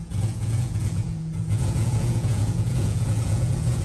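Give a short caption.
Newly built turbocharged 427 LSX V8 idling steadily on its first startup.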